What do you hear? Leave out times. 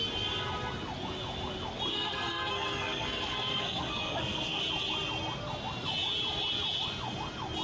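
A vehicle siren wailing in a fast, wavering warble over street traffic, joined several times by louder, higher tones.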